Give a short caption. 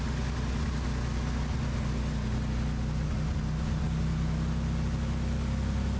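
Nissan 300ZX (Z32) VG30DE V6 engine idling steadily after an injector swap meant to cure a misfire.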